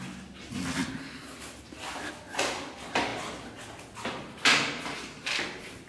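A person's footsteps, about two steps a second, a run of short knocks that grows fainter toward the end.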